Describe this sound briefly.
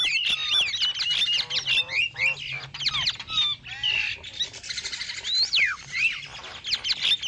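Javan mynas (jalak kebo) chattering noisily in a dense run of rapid, overlapping calls and squawks. This is a lure recording meant to draw in wild mynas.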